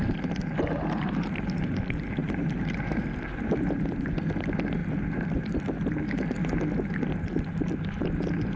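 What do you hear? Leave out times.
Dishwasher running, heard from inside the wash tub: water spraying and sloshing steadily over the hum of the pump motor.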